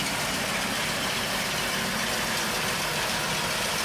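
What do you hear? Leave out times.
A steady engine-like drone with a constant low hum, running without change.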